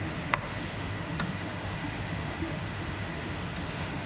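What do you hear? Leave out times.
Chicken pieces sizzling steadily in curry paste in a nonstick frying pan as they are stirred with a plastic spatula.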